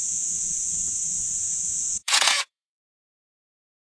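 A steady, high-pitched drone of insects, broken about two seconds in by a single camera-shutter click, the loudest sound here. The sound then cuts off completely.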